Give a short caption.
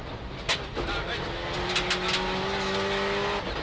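Mitsubishi Lancer Evolution IX rally car's turbocharged four-cylinder engine at full stage pace, heard from inside the cabin. It climbs in pitch through each gear and drops back sharply at the shifts and lifts for corners, over a run of sharp clicks and knocks.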